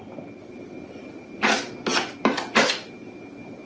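A stiff-bristled paintbrush scratching across a painted board, in about four quick strokes past the middle.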